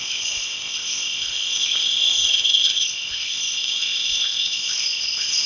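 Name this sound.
crickets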